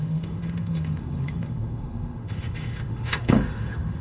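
Scattered light clicks over a steady low rumble, with two sharp knocks in quick succession about three and a half seconds in.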